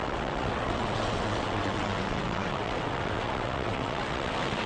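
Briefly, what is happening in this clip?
Steady roadside traffic noise with indistinct voices in the background.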